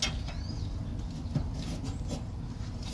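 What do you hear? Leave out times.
Scattered sharp clicks and small plastic-and-metal rattles as hands work the orange high-voltage cable connector on a hybrid battery pack.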